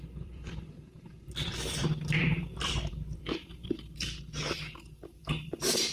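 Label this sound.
chewing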